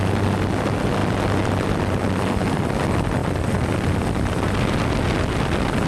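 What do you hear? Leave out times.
A DJI F550 hexacopter's brushless motors and propellers buzzing steadily in flight, heard through the GoPro mounted on it, with wind rushing over the microphone.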